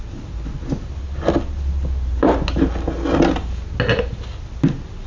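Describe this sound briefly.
Handling noises of wrapping plumber's tape onto a hydraulic hose's threaded metal fitting: soft rustling and a few light clicks and knocks of the fitting and hose against a wooden workbench.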